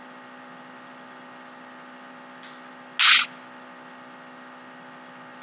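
Steady low electrical hum of a quiet room, with one brief, sharp noise about three seconds in and two faint ticks around it.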